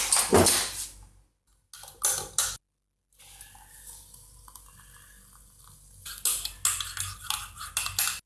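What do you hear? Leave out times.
Mug-of-coffee making in short cut-together bits.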